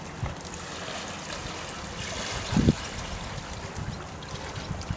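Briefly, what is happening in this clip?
Small waves washing over stones and pebbles at the shoreline, with wind on the microphone.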